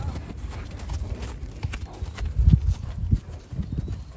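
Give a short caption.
Hoofbeats of a mare and her foal trotting and cantering over grass and dirt: irregular dull thuds.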